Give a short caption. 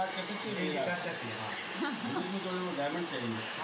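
Steady, even rushing of an electric blower running without a break.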